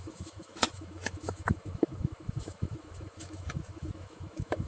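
Scattered small clicks and taps of a plastic glue bottle and plastic cup being handled as glue is squeezed into the cup, over a low steady hum.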